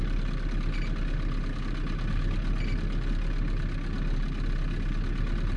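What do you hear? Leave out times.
Boat's outboard motor running steadily at slow trolling speed, a low even drone.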